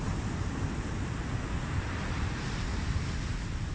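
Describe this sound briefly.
Sea surf breaking and foaming over rocky shoreline boulders, a steady rushing wash with deep rumble underneath.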